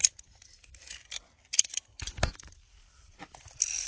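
Sharp metal clicks and clacks of via ferrata lanyard carabiners being unclipped and clipped onto the steel safety cable. A handful of single clicks are spread through it, and the loudest, with a thump, comes a little past halfway.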